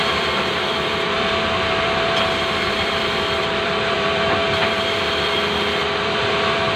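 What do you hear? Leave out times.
Sawmill band saw running and sawing lengthwise through pulai logs: a steady machine whine over a continuous sawing hiss.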